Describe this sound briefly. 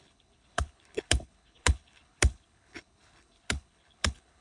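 A knife chopping into a wet branch held upright, splitting it for firewood.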